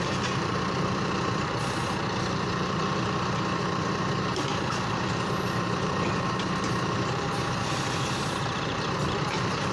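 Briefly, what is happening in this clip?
John Deere 6115M tractor's diesel engine running steadily while it powers a timber trailer crane, with occasional knocks of logs being loaded onto the trailer.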